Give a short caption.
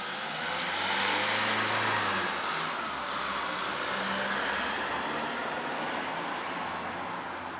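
A car driving past.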